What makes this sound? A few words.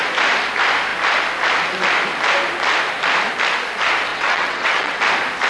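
audience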